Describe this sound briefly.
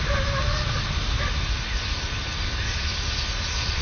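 A flock of common starlings calling, a dense high chattering, over a steady low rumble of wind on the microphone.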